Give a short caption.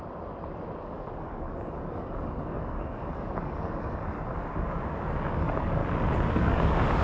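A vehicle driving: a steady rush of engine, road and wind noise that grows steadily louder.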